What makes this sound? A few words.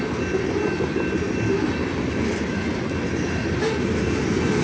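freight train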